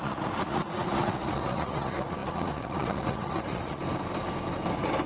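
Light aircraft's propeller engine running steadily as the plane taxis, heard from on board.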